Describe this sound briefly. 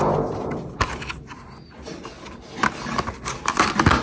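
Parcel being unboxed: a utility knife slitting packing tape, cardboard flaps scraping and knocking as they are pulled open.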